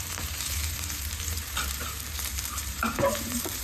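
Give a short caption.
Chopped garlic sizzling in hot oil in a pan, stirred with a spoon that scrapes and clicks against the pan.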